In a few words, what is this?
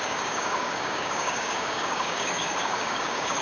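birds and insects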